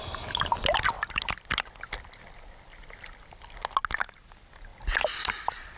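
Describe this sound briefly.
Water sloshing and gurgling around an underwater camera.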